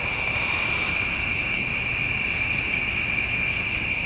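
Crickets chirping: a steady, high-pitched trill that runs on unchanged.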